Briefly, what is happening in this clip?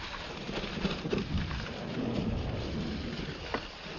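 2021 Gravity FSX Comp mountain bike rolling along a dry, leaf-covered dirt trail: tyres crunching through leaves under a low, gusty rumble of wind buffeting the camera microphone.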